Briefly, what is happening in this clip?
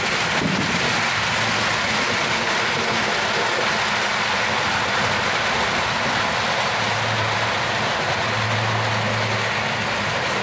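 H0-scale model trains running on the layout.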